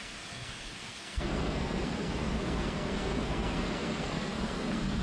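Steady roar of a waterfall's rushing water, which becomes suddenly louder and deeper about a second in.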